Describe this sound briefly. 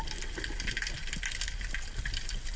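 Underwater ambience heard through a diving camera: a constant fine crackle with several louder surges of rushing, bubbling water.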